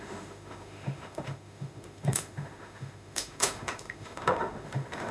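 A few scattered sharp plastic clicks and taps from small plastic toy capsules being handled and pried at while someone tries to open them.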